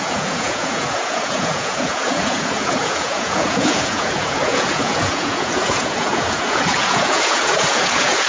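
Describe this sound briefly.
Mountain stream rushing over rocks, a steady wash of water.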